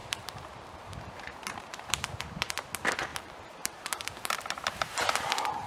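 Wood campfire crackling, with irregular sharp snaps and pops throughout. A brief rustle about four and a half seconds in.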